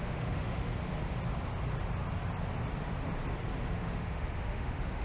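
Steady low rumble with a hiss of outdoor background noise, without clear separate events.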